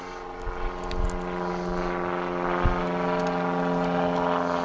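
A steady engine-like drone at an even pitch that swells over the first couple of seconds and then holds, with a few light clicks about a second in.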